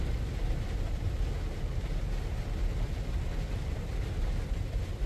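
Inside a Peterbilt semi truck's cab driving through heavy rain: the engine and road give a steady low rumble under an even hiss of rain on the windshield and cab.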